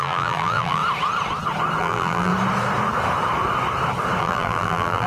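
Emergency vehicle siren on a fast yelp, rising and falling about three times a second, over traffic noise. The yelping stops about one and a half seconds in, leaving steady street and engine noise.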